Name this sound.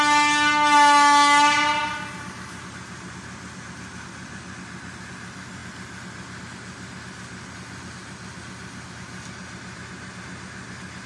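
locomotive horn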